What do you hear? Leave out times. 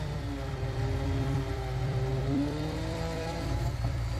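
Handheld electric power tool running with its blade cutting along a fiberglass seam over an old wooden stringer in a boat hull.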